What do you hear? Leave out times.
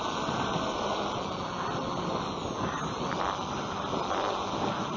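Airflow rushing over the onboard camera's microphone as a Bixler 2 foam RC plane glides low on its landing approach, with a few faint falling whines from its electric pusher motor and propeller.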